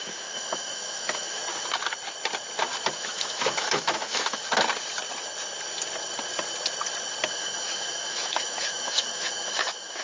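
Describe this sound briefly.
Propane tank-top radiant heater hissing with a steady whistling tone as the gas flows and is lit.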